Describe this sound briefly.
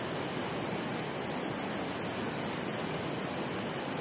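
Steady rush of water pouring over a low concrete weir, an even, unbroken roar of white water.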